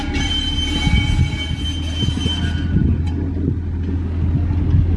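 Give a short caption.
Train horn sounding.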